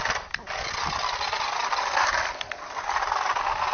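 Remote-control toy cars running: small electric motors whirring and wheels rolling, with a few sharp clicks about half a second in and again a little after two seconds.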